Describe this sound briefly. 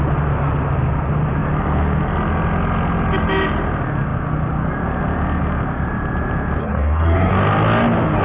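Motorcycle engine running at low speed on a rough road, under wind and road noise.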